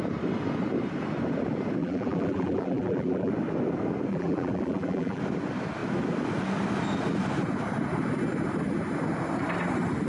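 Steady running noise of a CTA 7000-series 'L' train on the rails.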